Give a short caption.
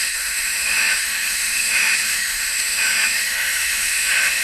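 High-pressure water jet from a pressure-washer lance blasting moss off roof tiles.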